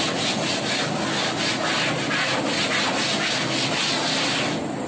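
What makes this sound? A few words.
chalkboard eraser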